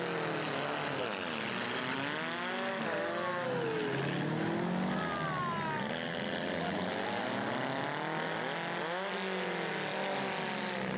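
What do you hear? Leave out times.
Several compact demolition derby cars' engines revving hard at once, their pitch repeatedly rising and falling as the cars accelerate and back off, over a steady lower engine drone.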